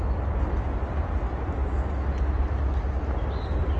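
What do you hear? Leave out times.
Small garden birds chirping in short, scattered high calls, busiest through the first two-thirds and sparser later, over a steady low background rumble.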